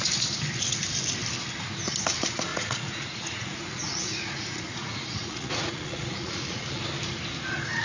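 Steady low background hum, with a quick run of about six sharp clicks or flaps a little over one and a half seconds in and faint bird calls near the end.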